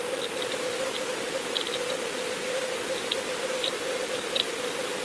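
Underwater sound picked up by a GoFish Cam in its waterproof housing: a steady hiss with a steady hum, and scattered faint ticks and clicks at irregular moments.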